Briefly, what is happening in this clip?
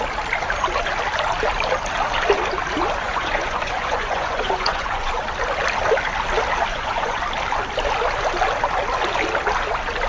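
Small brook trickling and babbling over stones and a low stacked-stone waterfall, a steady splashing.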